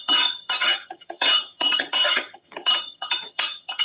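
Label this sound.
spoon in pan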